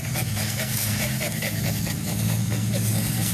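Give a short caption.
A dog pants quickly and rhythmically with its mouth open, cooling itself down after running.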